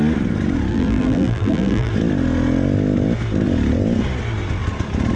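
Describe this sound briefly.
Two-stroke Husqvarna enduro motorcycle engine being ridden hard over rocks, revved in many short throttle blips that rise and fall in pitch.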